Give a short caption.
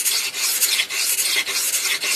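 A Dovo straight razor's steel blade rubbed on the wet 4000-grit side of a whetstone: a steady scraping rasp with a few brief pauses between runs of strokes. It is honing the blade, working circular motions on the heel to bring the edge around.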